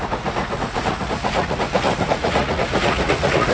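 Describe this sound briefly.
Victorian Railways Y-class steam locomotive Y112 working hard with a passenger train.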